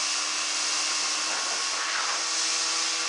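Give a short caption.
Fishing boat's outboard motor running under way.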